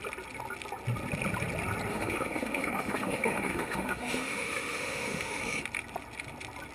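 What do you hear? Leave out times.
Scuba diver breathing through a regulator, heard through an underwater camera housing.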